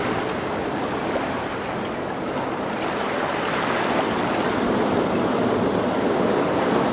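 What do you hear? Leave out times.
Recorded ocean surf played through speakers built into the sculpture.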